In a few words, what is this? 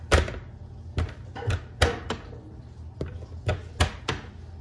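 dog door flap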